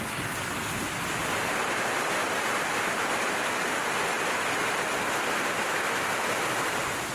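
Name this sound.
fire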